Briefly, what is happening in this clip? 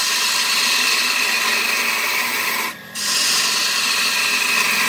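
A tool scraping against wood spinning on a lathe.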